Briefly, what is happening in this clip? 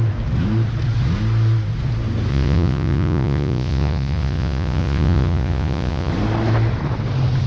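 Jet ski engine running at speed, heard from on board, its pitch rising and falling again and again. Water rush and wind on the microphone sit under it.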